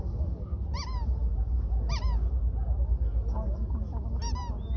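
A dog giving three short, high-pitched yelps, the third after a longer pause, over a steady low rumble and background chatter.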